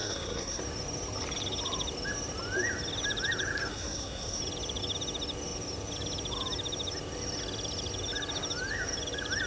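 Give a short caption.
Night insect chorus, led by crickets.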